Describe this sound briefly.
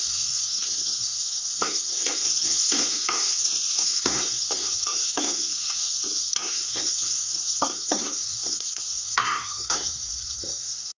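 Green chillies and onions frying in oil in a kadai, a steady sizzle, with a steel spoon stirring and scraping against the pan in many short strokes.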